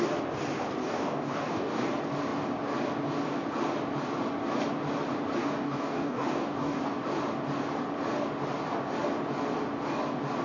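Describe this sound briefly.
Focus Alpha-Jet A2 UV printer running a print on a mug in its rotary jig: steady mechanical noise of the print-head carriage traversing the rails.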